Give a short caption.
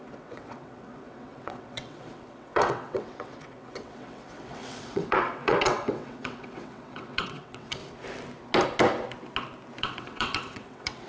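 Wood screws being turned back into their holes with a wooden-handled hand screwdriver: a run of small creaking, scratching turns, broken by several louder knocks and clicks.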